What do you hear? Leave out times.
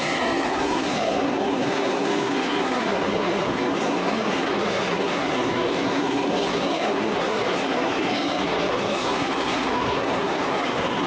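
Kawasaki-built R142A subway train entering an underground station.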